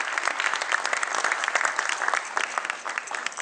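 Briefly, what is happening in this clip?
Audience applauding a stage performance.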